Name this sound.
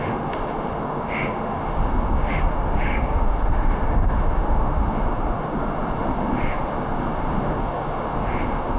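wind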